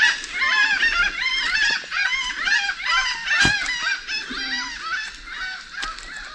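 A flock of birds calling: many short, arched calls overlapping, several a second, growing fainter toward the end. A single sharp knock comes about halfway through.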